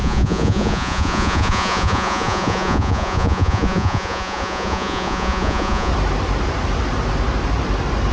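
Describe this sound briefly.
Strong, gusty wind of a dust storm buffeting the microphone.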